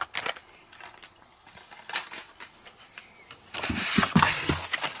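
Plastic-blister Hot Wheels cards being handled and pulled out of a cardboard shipping case: a few sharp clicks under half a second in, then, about three and a half seconds in, louder rustling and scraping of card and plastic with small knocks as the next cards are grabbed.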